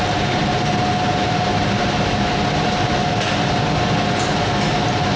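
Steady machine hum with a rush of air and a thin steady whine, unchanging throughout.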